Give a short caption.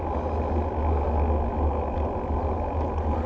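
Wind and tyre noise from a bicycle rolling along an asphalt road: a steady, low rumble on the camera's microphone.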